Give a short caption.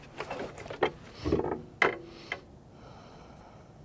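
Handling noise from a bolt-action rifle at a shooting bench.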